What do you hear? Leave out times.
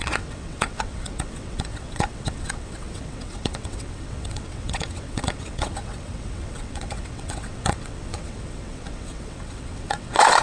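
Fingertips and nails tapping and handling a Sakuma Drops steel candy tin, giving light, scattered clicks.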